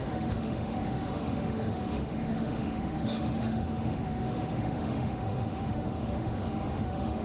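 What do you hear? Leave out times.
Interior running noise of a single-car diesel railcar: a steady low rumble of engine and wheels on the rails, with a constant hum, as the car slows toward its next stop.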